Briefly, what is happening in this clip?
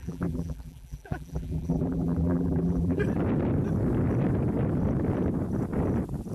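Steady low rushing noise like wind buffeting the microphone.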